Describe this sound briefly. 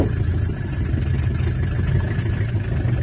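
Peugeot XD3 2.5-litre four-cylinder diesel engine heard from inside the cab of a Peugeot 404 pickup.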